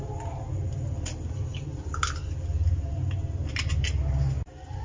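Eggshells being tapped with a knife blade and cracked open over a glass bowl of flour: a few sharp clicks, then a quick cluster of cracks near the end, over a low steady hum.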